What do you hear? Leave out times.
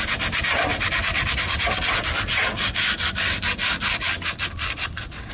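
Flaky old paint being sanded back by hand on a weathered timber fascia, in quick, even back-and-forth scrubbing strokes that scuff the surface ready for repainting.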